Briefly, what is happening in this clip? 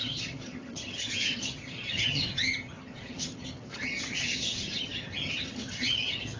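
Many cockatiels chirping and calling at once, a dense, continuous chatter of short overlapping chirps, over a faint steady hum.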